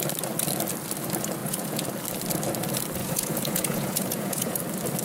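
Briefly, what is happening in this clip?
Wood logs burning in a fireplace: faint, irregular crackling and small pops over a soft, steady hiss of the fire.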